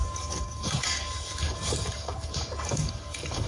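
Scattered light clicks and taps, irregular and not a steady rhythm, as gloved hands work a ribbed serpentine belt off the engine pulleys. One sharper click comes about a second in.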